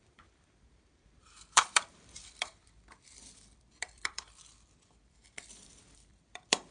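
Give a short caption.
Small plastic cosmetic cases and a lipstick tube being handled.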